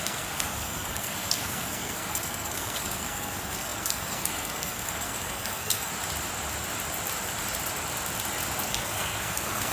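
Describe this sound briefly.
Rain falling steadily on a wet concrete driveway and pooled water, with scattered sharp ticks of drops striking close by.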